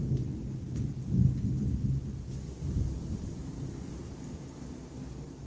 Sound effects > Natural elements and explosions
THUN-Samsung Galaxy Smartphone, CU Thunder, Rumble, Muffled, LFE Nicholas Judy TDC
A muffled lfe thunder rumble.
lfe, muffled, Phone-recording, rumble, thunder